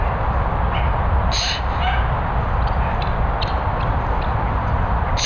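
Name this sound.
guinea fowl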